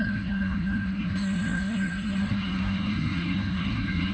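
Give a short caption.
Adelaide 3000/3100 class diesel railcars running at low speed, a steady low drone.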